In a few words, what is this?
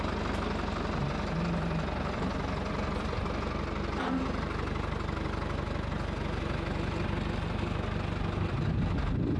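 forklift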